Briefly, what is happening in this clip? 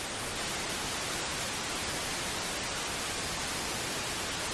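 Steady static hiss of FM-demodulated audio from an RTL-SDR receiver tuned to 435.7 MHz, the D-Star-ONE Sparrow satellite's 4800-baud GMSK downlink, with no breaks or distinct bursts.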